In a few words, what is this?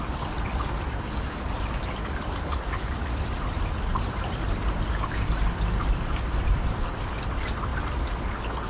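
water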